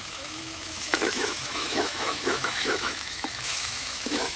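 Mushroom and pea curry sizzling in a clay pot as a little water goes into the hot masala, then a wooden spatula scraping and stirring against the clay in quick repeated strokes from about a second in.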